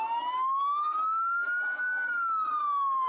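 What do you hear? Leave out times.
Emergency vehicle siren wailing.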